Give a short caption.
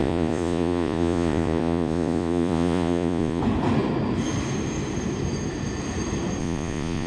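Bombardier R142 subway train pulling out of an underground station and accelerating into the tunnel: wheels rumbling and clicking over the rail joints while the electric traction motors whine, rising in pitch as it gathers speed.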